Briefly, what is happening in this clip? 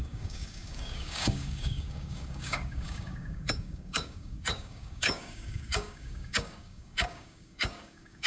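Hammer driving a nail through a maple-limb brace into a wooden fence post.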